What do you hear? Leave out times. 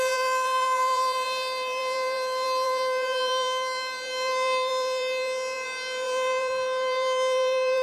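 ASC T-128 rotating outdoor warning siren sounding a steady, unbroken tone that holds one pitch rather than wailing.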